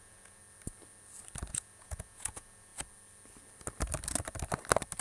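Computer keyboard being typed on: scattered key clicks in two short runs, about one and a half seconds in and again about four seconds in.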